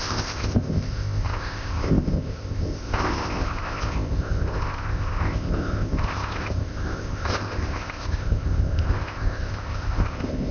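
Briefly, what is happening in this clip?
Steady wind buffeting a camera microphone, with a heavy rumble and rattling from a mountain bike riding fast down a dirt trail.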